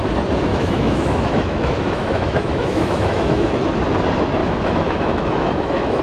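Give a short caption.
Freight train cars rolling past at a level crossing: a steady rumble of the train with the clatter of wheels clicking over the rail joints.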